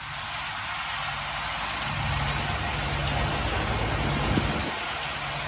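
Automated cork cap assembly machine running: a steady hiss with a low hum that comes and goes, and a single sharp click about four and a half seconds in.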